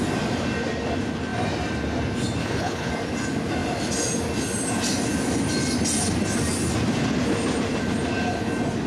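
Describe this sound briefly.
Double-stack intermodal well cars of a freight train rolling past steadily, a continuous loud rumble and clatter of steel wheels on the rails with a thin wheel squeal running through it.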